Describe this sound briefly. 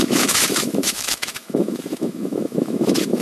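Plastic tarp rustling and crinkling as it is handled and smoothed on the ground.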